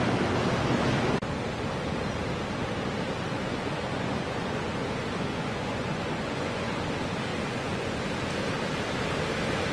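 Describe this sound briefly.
Steady rush of ocean surf, waves breaking and washing.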